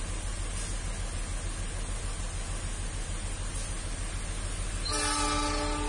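Steady low diesel rumble as a freight train's locomotive approaches the station, with its horn sounding for just over a second about four and a half seconds in.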